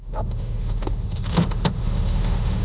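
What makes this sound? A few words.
car door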